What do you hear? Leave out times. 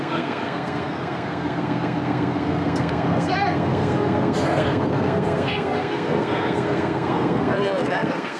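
Tank engine running steadily as the tank drives, with scattered clanks.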